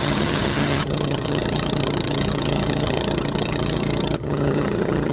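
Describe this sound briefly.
The engine of a trailer-mounted portable water pump running steadily at a constant speed while it pumps out floodwater.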